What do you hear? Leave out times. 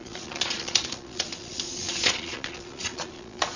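Plastic record sleeves and the shrink-wrap on a vinyl LP jacket being handled: irregular crinkling and rustling, over a steady low hum.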